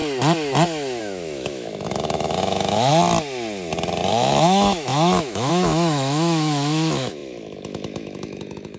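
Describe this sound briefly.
Two-stroke chainsaw cutting into a dead cottonwood trunk for a felling cut.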